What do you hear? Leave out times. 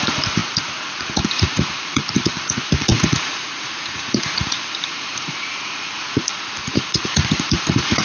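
Typing on a computer keyboard.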